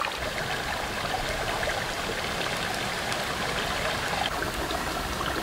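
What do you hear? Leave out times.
Steady sound of running water, trickling like a small stream.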